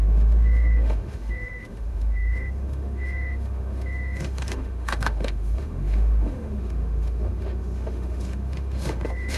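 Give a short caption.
Mitsubishi Lancer Evolution driving over a rough abandoned road: a steady low rumble that swells now and then, with frequent sharp knocks and bumps.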